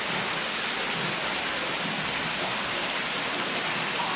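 Small waterfall pouring down a narrow sandstone cleft and splashing onto the rocks below, a steady rush of falling water.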